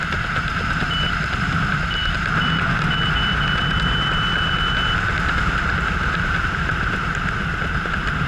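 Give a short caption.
Steady wind rushing over a helmet-mounted camera during descent under a reserve parachute canopy, with a constant hum in it. A few short high beeps come through in the first two-thirds, the last one a little longer.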